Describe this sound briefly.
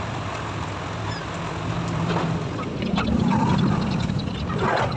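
Small carving knife shaving wood by hand.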